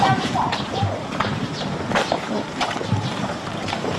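Footsteps of two people walking along a street: an uneven run of sharp taps over street background noise.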